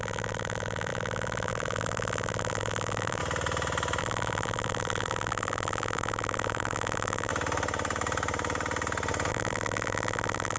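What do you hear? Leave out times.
Engine of a KK-CI300D 6 hp power weeder running steadily under load as its tines till the soil between crop rows.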